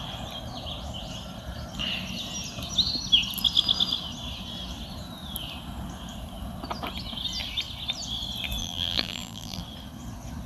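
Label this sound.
bird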